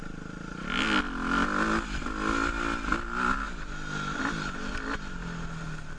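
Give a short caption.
Single-cylinder four-stroke dual-sport motorcycle engine under way, its pitch rising and falling repeatedly as the rider accelerates, shifts and rolls off the throttle, with a few sharp ticks now and then.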